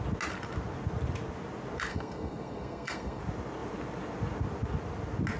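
Small handling sounds as scissors snip a balloon and fingers ease it out of a set chocolate cup: four sharp clicks spaced unevenly over several seconds, over low rustling and light bumps.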